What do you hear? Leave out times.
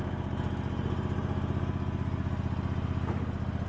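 Craftsman GT6000 garden tractor engine running at a steady speed.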